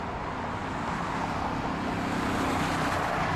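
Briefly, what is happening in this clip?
Traffic on a multi-lane city highway passing close to a curbside recorder.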